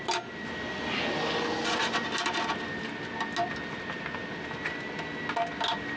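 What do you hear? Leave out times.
Sharp metallic clicks and taps as a steel part is handled on a steel table.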